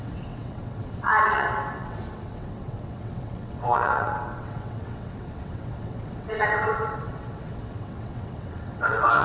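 A recorded voice played over the room's speakers, reading out single names one at a time, one about every two and a half seconds, four in all: the installation's narration of the most common Hispanic last names in the US census.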